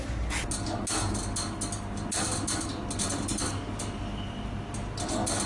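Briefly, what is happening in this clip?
Metal cage bars and the hanging wire toy rattling and clicking as a kitten moves against them: a string of irregular sharp metallic clicks and knocks.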